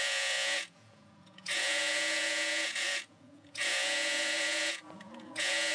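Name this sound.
sewing machine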